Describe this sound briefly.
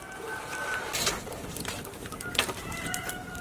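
Farmyard poultry calling in short notes, with scattered sharp clicks, knocks and wing flaps.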